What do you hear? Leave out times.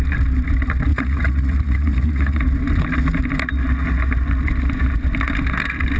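Liteville 301 full-suspension mountain bike descending a rocky singletrack: a steady rumble of the tyres over loose stones, with a constant clatter of small knocks and rattles from the bike.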